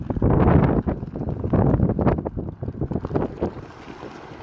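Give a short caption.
Wind buffeting a phone's microphone outdoors: a low, uneven noise that swells and fades in gusts.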